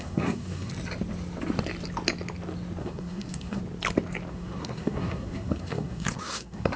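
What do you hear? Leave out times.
Close-miked eating sounds of a person eating tiramisu cake: wet chewing and mouth smacks, with a wooden spoon scooping and scraping in a plastic tub. A steady low hum runs underneath.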